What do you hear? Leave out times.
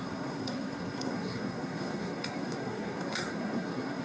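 Scattered metallic clicks from handling an ISSC M22 .22 LR pistol that has been jamming on feeding and ejection.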